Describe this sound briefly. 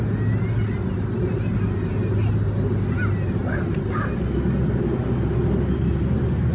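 Steady low rumble of outdoor background noise.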